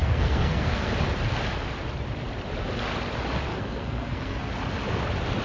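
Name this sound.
wind and waves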